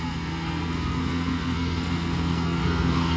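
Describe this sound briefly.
Diesel engine of a Tata dump truck running as the truck pulls up close and moves past, its pitch rising and stepping as it is driven. A louder surge of engine comes late on, with a hiss over it.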